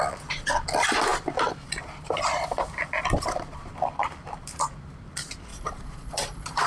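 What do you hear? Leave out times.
Plastic and foil wrapping of a 2021 Bowman Chrome box and its card packs crinkling and tearing as they are opened by hand.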